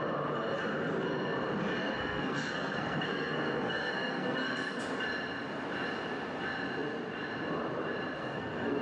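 Amtrak ACS-64 electric locomotive and its stainless-steel passenger coaches rolling past along the platform track: a steady rumble of wheels on rail with a high whine over it and scattered clicks.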